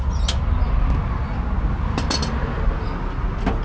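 A few short, sharp metallic clicks and clinks, three or four spread out, as hand tools knock against the metal compressor box and its fittings, over a low steady rumble.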